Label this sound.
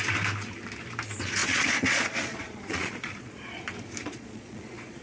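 rustling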